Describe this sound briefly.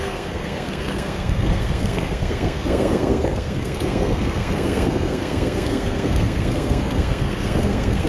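Wind buffeting the microphone of a camera riding on a moving bicycle.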